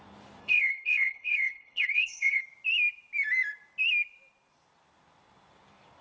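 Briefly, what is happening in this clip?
Rufous-bellied thrush singing.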